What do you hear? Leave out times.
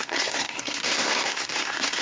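Clear plastic wrapping crinkling and crackling as hands pull it off a boxed item.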